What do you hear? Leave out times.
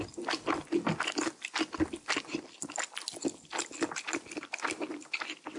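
Close-miked mouth sounds of eating.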